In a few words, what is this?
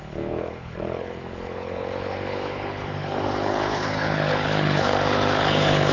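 motorcycle engine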